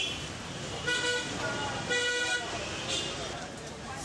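Busy street traffic with vehicle horns honking: two short blasts about a second and two seconds in, over a steady din of traffic and voices.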